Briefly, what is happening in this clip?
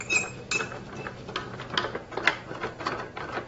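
Screwdriver unthreading the fan-cover screws on an Echo PB580T leaf blower's frame: faint clicks of the driver and screws.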